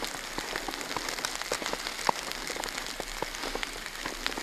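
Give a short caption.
Falling wet snow pattering faintly and steadily on surfaces, a dense scatter of small irregular ticks.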